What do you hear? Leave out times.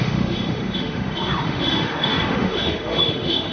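Street sounds of walking along a road: traffic and voices in the background.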